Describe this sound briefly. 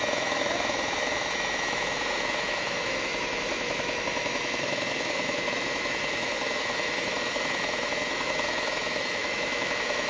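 Electric hand mixer running steadily, its beaters whipping a creamy mixture in a bowl.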